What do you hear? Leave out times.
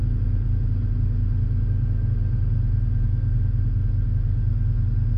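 Piper PA-46 Malibu's piston engine idling steadily at about 1,000 RPM after its run-up, mixture full rich.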